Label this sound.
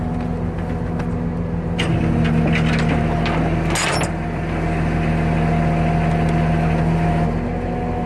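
goat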